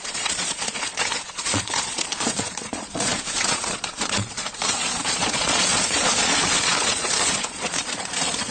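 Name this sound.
paper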